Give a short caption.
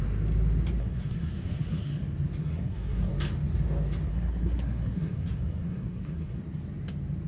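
Car driving slowly through town, heard from inside the cabin: a steady low rumble of engine and tyres, with a few brief knocks.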